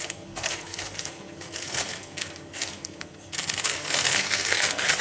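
Bulgur pouring from a plastic packet into a stainless steel bowl: a rustling hiss of grains on metal, with the bag crinkling, louder from about three seconds in.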